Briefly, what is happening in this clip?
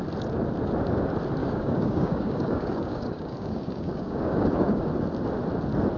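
Wind buffeting a helmet-mounted camera's microphone as a dense, steady rumble while a mountain bike rides fast down a loose dirt and gravel track, with tyre noise from the rough surface mixed in.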